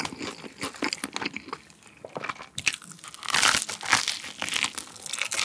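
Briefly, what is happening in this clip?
Close-miked biting and chewing of crispy fried chicken coated in seasoning powder, with repeated crackling crunches and brief pauses between bites.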